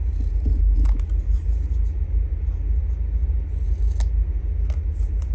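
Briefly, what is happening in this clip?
Small scissors snipping through a strip of paper in a few separate cuts.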